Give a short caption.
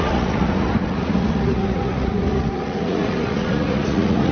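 Steady rushing and rumbling noise on the microphone of a camera carried on a moving bicycle, with a low steady hum running through it.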